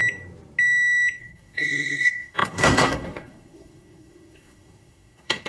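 Microwave oven finishing: three high beeps about a second apart, then the door popping open with a clunk, followed by a few small clicks near the end.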